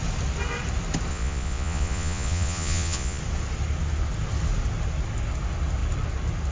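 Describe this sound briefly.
Steady low engine and road rumble inside a moving car's cabin, with scattered faint ticks and knocks.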